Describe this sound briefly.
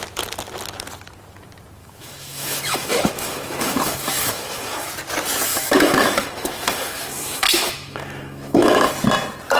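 Unpacking a cardboard shipping box: cardboard flaps scraping, plastic wrap crinkling and tearing, and occasional thunks as the foam-packed sewing machine is handled. The sounds come in irregular bursts.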